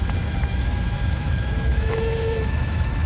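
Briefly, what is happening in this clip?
Electric whine of an RC crawler's Hobbywing Fusion Pro brushless motor as the truck creeps over asphalt over a steady low rumble.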